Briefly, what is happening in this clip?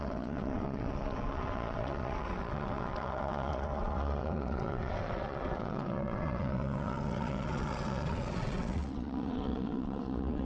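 Four-wheel-drive vehicle's engine running as it drives along a rough dirt track, with a steady noise of the moving vehicle and the engine note shifting a few times.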